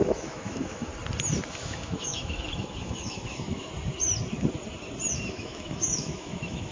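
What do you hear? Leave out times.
Riverside outdoor ambience.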